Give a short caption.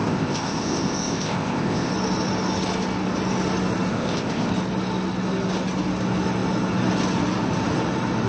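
Cold-rolling ribbed wire drawing machine running, rolling 6.5 mm round steel wire down to 4.8 mm ribbed wire. It makes a steady mechanical noise with a constant hum and an irregular rattle of clicks.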